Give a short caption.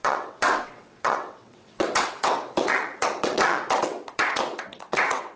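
A slow clap.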